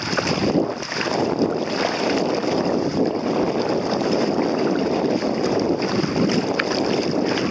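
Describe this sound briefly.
Small lake waves sloshing and lapping around a camera held right at the water's surface, with wind buffeting the microphone.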